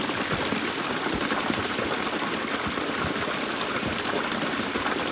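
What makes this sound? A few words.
stream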